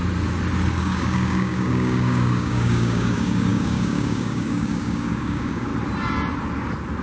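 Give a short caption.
EMD GR12W diesel locomotive running steadily with a low, even drone as it moves a train of loaded mineral hoppers.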